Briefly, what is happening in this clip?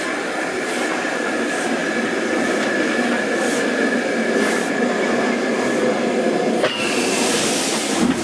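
Great Northern Railway N2 class 0-6-2T steam tank engine passing slowly close by.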